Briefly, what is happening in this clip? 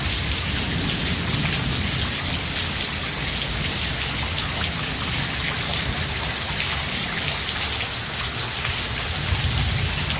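Steady rain falling.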